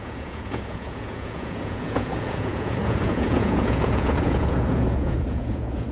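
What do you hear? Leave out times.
Diesel locomotive's engine drone growing louder as the train approaches.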